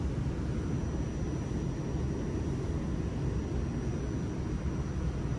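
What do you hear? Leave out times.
Steady interior noise of a Staten Island Railway subway car at the platform: a dense low rumble with a thin, high, steady whine over it.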